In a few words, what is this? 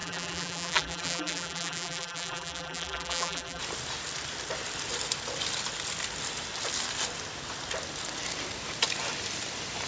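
rain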